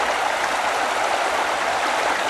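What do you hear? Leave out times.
Steady running water, like a flowing stream.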